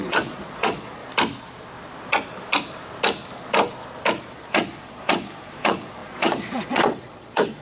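Hammer striking steadily, about two blows a second, each blow ringing briefly: nailing work on the timber roof framing of a house under construction.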